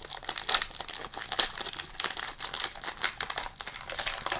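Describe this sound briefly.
Foil wrapper of a hockey trading-card pack crinkling and tearing as it is ripped open by hand.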